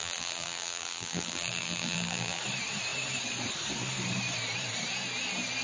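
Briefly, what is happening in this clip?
Angle grinder fitted with a sanding disc on a backing pad, running steadily with a constant motor whine while sanding a wooden cutting board.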